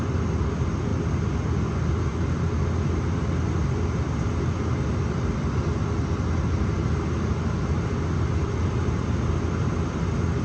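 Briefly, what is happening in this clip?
Cabin noise of a Bombardier Dash 8 Q400 in descent to landing: its two Pratt & Whitney Canada PW150A turboprops give a steady, loud, low propeller drone, heard from inside the cabin.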